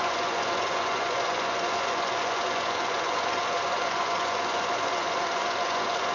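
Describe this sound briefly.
Film projector running, a steady mechanical whirr with a constant tone that does not change with the picture.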